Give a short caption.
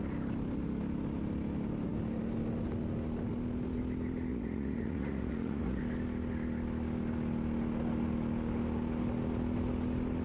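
Briggs & Stratton LO206 single-cylinder four-stroke kart engine running at racing speed, heard onboard.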